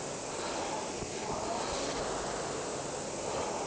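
Concept2 indoor rowing machine's air flywheel whooshing through one easy warm-up stroke: the whoosh swells about halfway through, then fades as the wheel spins down, over a steady hiss.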